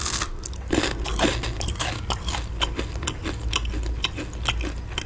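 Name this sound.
chewing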